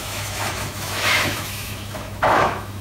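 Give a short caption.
Cloth pad rubbing oil into a sanded burr horse chestnut board: faint scuffing strokes.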